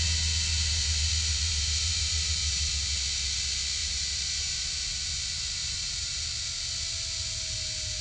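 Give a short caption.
Zipline trolley pulleys running along the steel cable, with wind noise: a steady hiss and low rumble with a faint whine that slowly falls in pitch.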